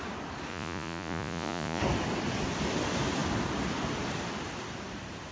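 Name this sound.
ocean surf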